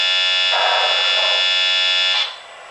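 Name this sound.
model train sound system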